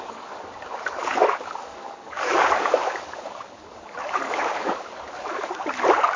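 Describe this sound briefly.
Surf washing onto a shore in rising and falling surges.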